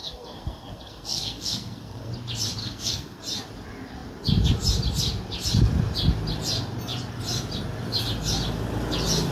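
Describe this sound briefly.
Common mynas chirping.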